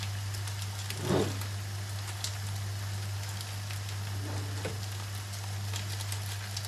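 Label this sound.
frying food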